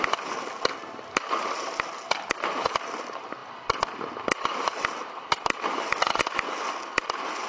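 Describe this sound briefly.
Professional fireworks display heard from right at the launch site: a dense, continuous barrage of shots firing and bursting, many sharp bangs overlapping with crackling over a steady hiss.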